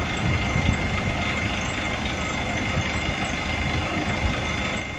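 Skip-loader truck's diesel engine running steadily, with a thin steady whine over it.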